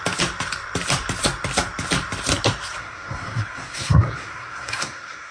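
Tarot cards being shuffled and flicked through in the hands: a quick run of light card clicks. About four seconds in comes a single soft thump on the table.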